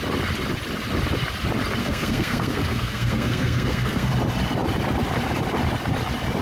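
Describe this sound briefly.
A vehicle driving along a road, heard from its open side window: steady engine and road noise with wind buffeting the microphone.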